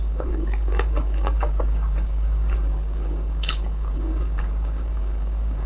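A person chewing a bite of salted beef with garlic: soft, wet mouth clicks, busiest over the first three seconds, over a faint steady low hum.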